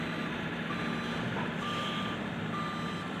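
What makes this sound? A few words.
backup alarm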